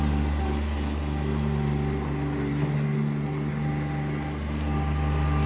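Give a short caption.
Kubota D1005 three-cylinder diesel of a Bobcat 463 mini skid steer running steadily at a near-constant speed while the machine drives and turns.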